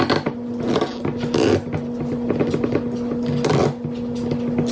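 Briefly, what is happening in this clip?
Corkscrew working a cork out of a wine bottle.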